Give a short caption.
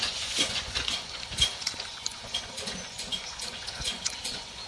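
A litter of young Rottweiler puppies stirring in a heap: soft grunts and faint little squeaks among scattered light bumps and rustling.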